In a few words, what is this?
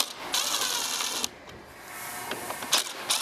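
cordless drill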